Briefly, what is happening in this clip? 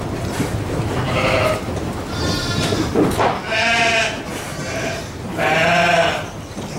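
Sheep bleating repeatedly: about five quavering calls of differing pitch.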